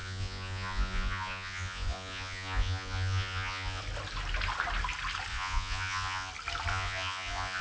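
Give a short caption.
Water sloshing and splashing around a person lying in it, a constant irregular trickle-and-slap sound, over a steady low rumble.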